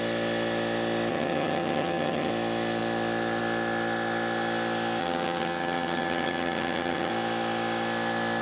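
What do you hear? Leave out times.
Brute piston air compressor running steadily, its electric motor and pump filling the emptied tank, with clanking and clattering from the pump.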